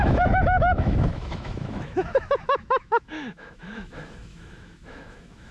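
Snowboard sliding on snow with wind rushing on the helmet microphone, which dies away about a second in as the rider stops. A rider whoops in two quick runs of short, rising-and-falling yelps, about a second apart, followed by a couple of lower calls.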